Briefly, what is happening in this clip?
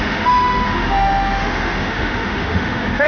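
Diesel multiple unit train running with a steady low rumble.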